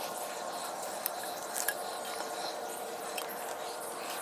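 Saddle-hunting climbing gear handled against a tree trunk: a few sharp clicks of rope and hardware over a steady hiss.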